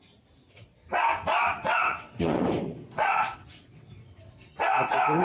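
A dog barking about four times in quick succession, then a voice near the end.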